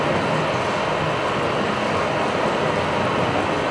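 Steady rushing, noise-like ambient sound from the dance's soundtrack, with no beat, clear notes or sudden sounds.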